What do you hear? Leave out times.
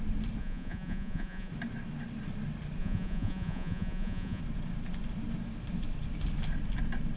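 Low, steady rumble of a Dodge pickup's engine towing a personal-watercraft trailer at crawling speed. Bursts of rapid clicking rattle come and go as the trailer rolls over the rough ground.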